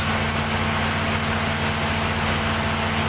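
Perkins diesel generator set running steadily, a constant low engine hum.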